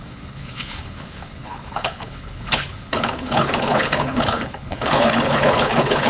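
A computerized sewing machine top-stitching through fabric and vinyl: after a couple of light clicks, it starts stitching about halfway through and runs louder near the end.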